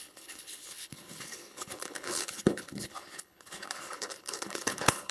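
Canopy hatch of a foam RC model aeroplane being fitted back over the battery bay by hand: foam and plastic rubbing and scraping, with scattered clicks and a sharp click about four and a half seconds in.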